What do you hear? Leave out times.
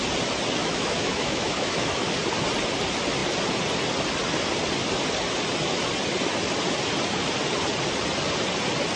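Steady rushing of running water, an even unbroken noise that does not change.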